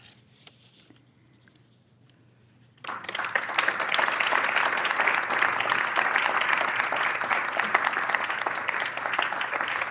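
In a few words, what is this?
applause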